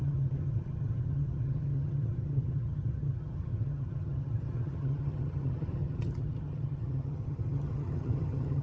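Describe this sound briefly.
Steady low rumble of a car driving, heard from inside the cabin: tyre and road noise on a wet, slushy winter road.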